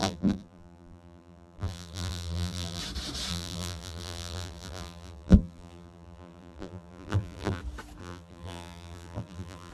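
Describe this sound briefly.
Snow brush sweeping snow off the car, heard from inside the cabin.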